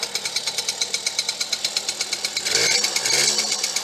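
Small minibike engine idling with a fast, even putter. It is blipped about three seconds in, rising in pitch and getting louder for under a second before settling back to idle.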